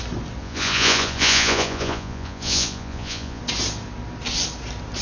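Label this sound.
paintbrush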